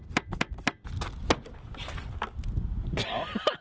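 Quick sharp clicks and knocks from a Vauxhall Astra's snapped plastic fuel-filler flap being worked by hand, over a low wind rumble on the microphone. A loud thump comes right at the end.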